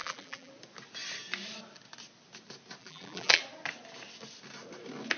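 A sheet of origami paper being handled and folded: light rustling and scattered crisp clicks, a brief rustle about a second in and one sharper snap about three and a half seconds in.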